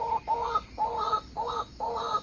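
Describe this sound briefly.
White-breasted waterhen (ruak-ruak) calling.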